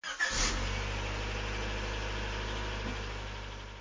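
Car engine starting with a short loud burst about half a second in, then idling steadily and fading out near the end.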